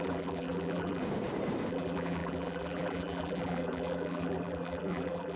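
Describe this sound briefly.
Double-stack intermodal freight train rolling past: a steady rumble of steel wheels on rail with continual clickety-clack over the rail joints.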